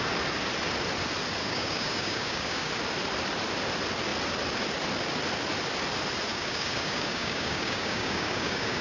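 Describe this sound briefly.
Wind rushing over a camera microphone in freefall.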